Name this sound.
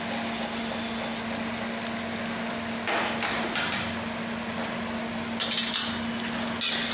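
stirring pan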